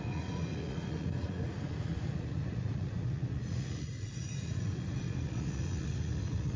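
Double-stack intermodal freight train's cars rolling past with a steady low rumble. About halfway through, a high-pitched wheel squeal starts and holds as the train gets a little louder.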